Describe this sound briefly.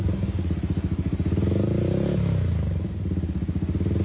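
Yamaha XSR 155's single-cylinder engine running through a newly fitted chrome megaphone-style exhaust.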